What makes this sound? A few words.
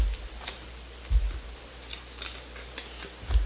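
trading cards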